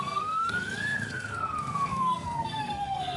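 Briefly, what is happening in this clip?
A siren wailing slowly: its pitch falls, rises.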